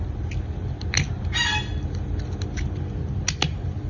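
A few sharp clicks and taps as a small Ronson lighter-accessories case and a boxed lighter are handled on a glass tabletop.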